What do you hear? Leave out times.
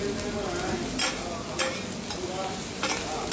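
Beef, cabbage and onion sizzling on a large flat iron griddle while two metal spatulas stir and toss them. Several sharp scrapes of metal spatula on iron come through the steady sizzle.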